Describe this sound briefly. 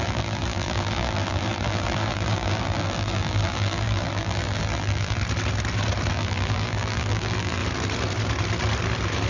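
Nitro Funny Car drag racers' supercharged V8 engines.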